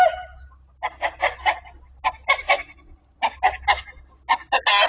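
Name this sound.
chicken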